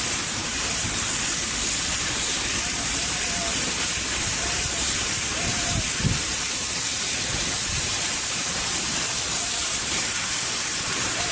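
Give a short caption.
Narrow-gauge steam locomotive hissing steadily as it blows steam while running slowly past at low speed.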